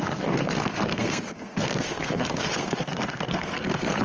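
Plastic bag crinkling and rustling right against the phone's microphone as the phone is wrapped in it: a loud, dense crackle of quick clicks, with a brief pause a little under two seconds in.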